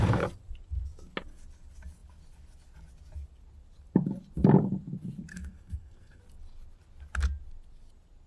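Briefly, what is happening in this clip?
Scattered clicks, knocks and scrapes of chainsaw parts and hand tools being handled and set down on a wooden board.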